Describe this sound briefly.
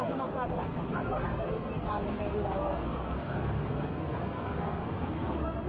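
Busy city street.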